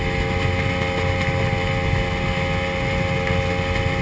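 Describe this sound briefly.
Mercury 175 hp two-stroke XR2 engine driving a Mercury Sport Jet pump, running under way at a steady pitch.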